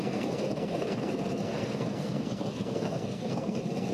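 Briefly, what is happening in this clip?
Switchback, a wooden roller coaster, with its train running along the track and heard on board as a loud, steady rumble of wheels and rushing air.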